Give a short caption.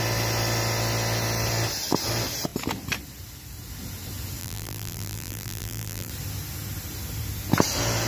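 Siruba industrial bottom-hem sewing machine stitching a T-shirt hem, running steadily with a low hum.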